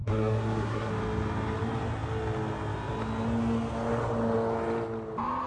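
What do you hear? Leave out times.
Car engines revving hard and held at high revs while the rear tyres spin and squeal in burnouts.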